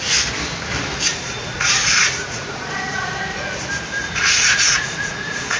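Chalk writing on a small chalkboard: a few short, faint scratchy strokes.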